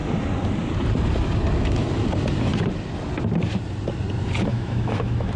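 Plastic cooler being rummaged in: several short knocks and clunks as bottles and ice packs are shifted around inside it, over a steady background rush.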